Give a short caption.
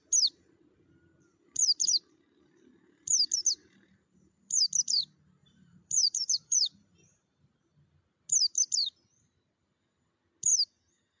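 A caged white-eye (pleci) sings short bursts of rapid, high-pitched chirping notes.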